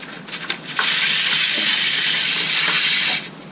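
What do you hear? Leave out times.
Adhesive-backed LED strips being peeled off an aluminium batten's backing plate: repeated scratchy tearing pulls amid many sharp clicks.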